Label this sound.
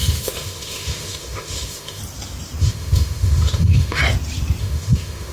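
baboon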